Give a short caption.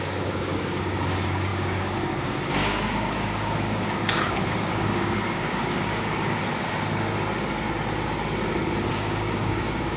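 IMT 539 tractor's three-cylinder diesel engine running steadily as it pulls a trailer loaded with logs, with a few brief knocks.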